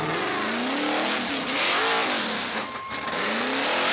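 Rock bouncer buggy's engine revving hard, its pitch climbing and dropping several times in quick surges as it climbs a steep dirt hill under load.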